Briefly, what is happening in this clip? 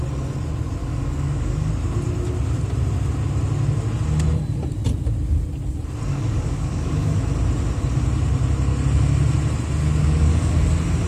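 Heavy truck's diesel engine heard from inside the cab while driving, a low rumble that climbs in pitch as it accelerates through the gears.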